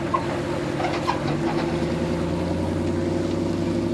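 Pickup truck engine running steadily at low revs as it tows a personal watercraft on its trailer up and out of the water at a boat ramp.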